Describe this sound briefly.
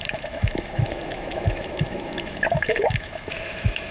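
Underwater ambience on a coral reef: a steady scatter of sharp clicks and crackles, with water swishing past the camera in a few louder swells and a faint steady hum underneath.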